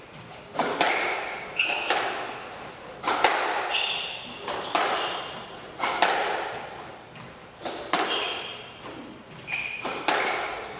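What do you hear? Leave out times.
Squash rally.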